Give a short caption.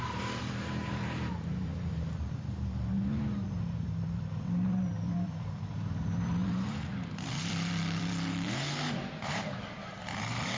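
Engines of lifted 4x4 mud trucks and a side-by-side revving hard through a mud pit, climbing and dropping in pitch as the throttle is worked.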